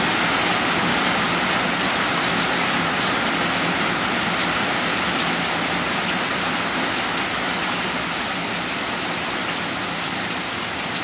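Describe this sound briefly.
Heavy rain pouring steadily, with scattered sharper ticks of single drops striking close by.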